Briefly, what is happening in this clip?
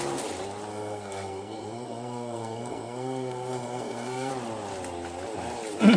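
Wild bees buzzing: a steady drone that wavers slightly in pitch.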